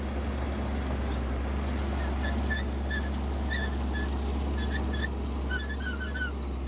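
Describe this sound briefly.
Heavy diesel engine of earthmoving machinery running steadily.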